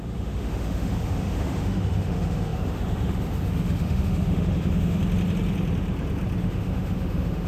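Air-cooled flat-four engine of a 1971 VW Type 2 Westfalia bus running steadily as the bus rolls slowly along.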